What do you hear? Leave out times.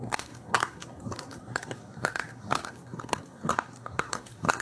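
Uncooked rice grains crunched between the teeth close to the microphone.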